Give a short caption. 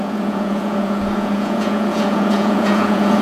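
Wire-feed (MIG) welder arc crackling and hissing as a bead is laid on a steel battery-rack frame.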